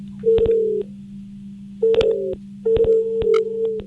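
Telephone ringing tone heard down a phone line as an outgoing call rings unanswered. It comes as three short tones of the same pitch, starting about half a second, two seconds and three seconds in, the last longest, with small clicks over a steady low line hum.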